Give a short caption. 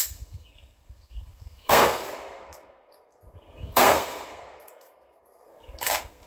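Sig Sauer P226 pistol shots.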